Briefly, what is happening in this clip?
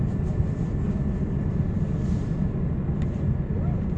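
Diesel truck engine running, heard from inside the cab as a steady low rumble, with a faint steady high tone over it.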